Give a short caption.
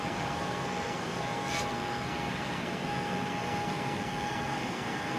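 Electric Raymond narrow-aisle reach truck lowering its mast and forks.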